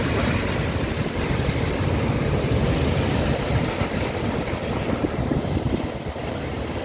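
Ocean surf breaking offshore and washing among the jetty's boulders, with wind buffeting the microphone as a low rumble. The surf swells about two to four seconds in and eases near the end.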